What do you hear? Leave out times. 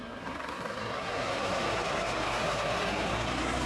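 A lorry passing and driving off.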